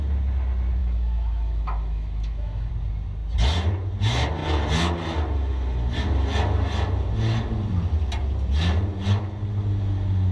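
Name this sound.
race car engine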